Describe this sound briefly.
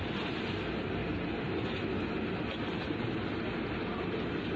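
Steady, unchanging machinery noise of a ship running, a dense low-to-mid rush with no distinct strokes or events.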